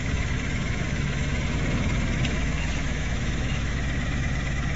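Mahindra Maxximo Plus mini truck's engine running at low revs as the truck reverses slowly: a steady low rumble.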